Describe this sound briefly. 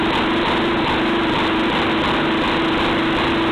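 Antique Jacobsen two-stroke reel-mower engine from the 1920s or early 1930s running steadily, its speed wavering slightly now and then.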